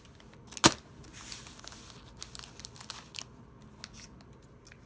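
Plastic packaging crinkling and rustling as it is handled, with one sharp snap about a second in, followed by scattered small clicks that thin out toward the end.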